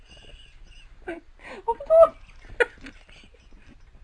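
A small dog gnawing on a chew bone: scattered short clicks and scrapes, with a brief whining vocal sound about two seconds in.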